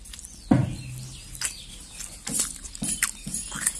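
A person chewing close to the microphone, with scattered short wet clicks and smacks of the mouth. About half a second in there is one louder knock with a brief low hum.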